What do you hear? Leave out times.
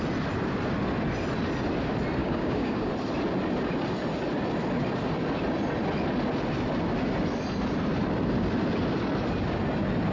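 Norfolk Southern freight train's cars rolling past close by: a loud, steady rumble of steel wheels on the rails, with brief high wheel squeals here and there.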